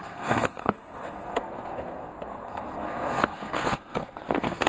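Handling noise: an irregular rustle broken by several sharp clicks and crackles, as something is moved and handled close to the microphone.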